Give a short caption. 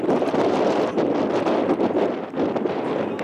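Crowd of baseball spectators cheering and shouting in a steady mass of voices, for a hit run out to third base.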